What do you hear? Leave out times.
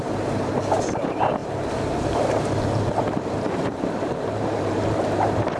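Wind on the microphone and choppy sea water, with a steady low motor hum underneath.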